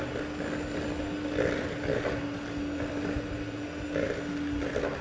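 Electric hand mixer running at a steady speed, its beaters whipping a thick cake batter in a glass bowl, with a steady motor hum.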